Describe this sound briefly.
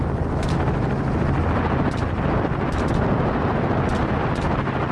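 Helicopter running steadily, heard from inside the open-door cabin.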